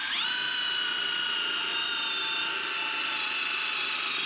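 Cordless drill spinning up about a quarter second in, then running steadily at speed while driving a screw into a galvanized steel bottom plate.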